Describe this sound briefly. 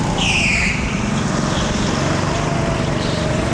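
Go-kart engines running hard at racing speed, heard from a helmet-mounted camera.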